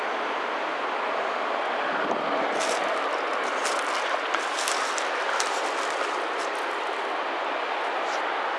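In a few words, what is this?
ambient noise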